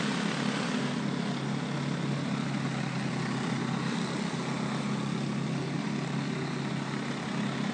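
Pressure washer running steadily: a low mechanical drone under the hiss of water from a flat surface cleaner spraying brick pavers.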